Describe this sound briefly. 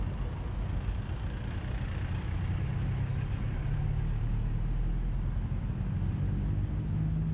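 Motorcycle riding in road traffic, heard through a camera mounted on the bike: wind rushing over the microphone and the engine running.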